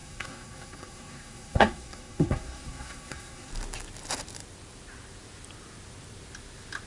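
Hands handling an electric unicycle and pressing its on/off button, which stays stuck in: two knocks a little after one and a half seconds in, then a few light clicks, otherwise near silence.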